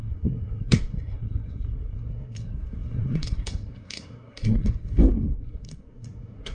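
Small metallic clicks and taps of an Allen key and screwdriver working the side-plate screws of a Penn International 30VSX fishing reel, with a heavier knock of the reel being handled around the middle, over a steady low hum.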